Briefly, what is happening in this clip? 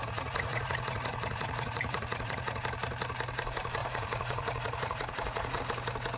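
Model Rider-Ericsson hot air pumping engine running steadily, its linkages and pump making a fast, even clatter of light clicks over a low hum.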